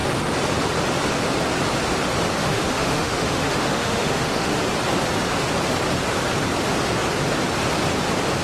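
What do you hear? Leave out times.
Double waterfall pouring over rock ledges: a steady, even rush of falling water.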